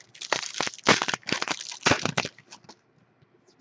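Foil wrapper of a 2011 Playoff Contenders trading-card pack crinkling and tearing as it is ripped open: a dense flurry of crackles for about two seconds, then a few light rustles near the end.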